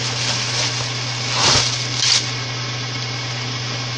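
Plastic bag rustling and cardboard box scraping as an LED ring light in its plastic wrapping is lifted out of its box. There is a swell of rustling a little under two seconds in and two sharp clicks just after, over a steady low hum.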